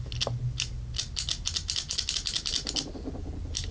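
Rapid metallic clicking of a vintage Ronson Triumph automatic lighter's mechanism being worked over and over with the thumb. There are a few clicks at first, then a quick run of about eight a second for nearly two seconds, then one last click near the end. This is the flint wheel grooving the flint.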